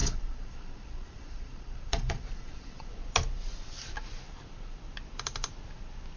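Computer keyboard keystrokes and mouse clicks: a few separate clicks with gaps between them, then a quick run of clicks about five and a half seconds in.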